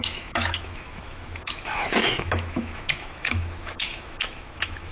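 Mealtime utensil noises: short sharp clicks and clinks of a metal spoon and chopsticks against the plates and bowls, with a couple of brief scraping noises.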